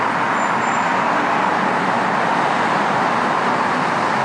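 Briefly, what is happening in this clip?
Steady freeway traffic noise: a constant, even rush of passing cars and trucks with no single vehicle standing out.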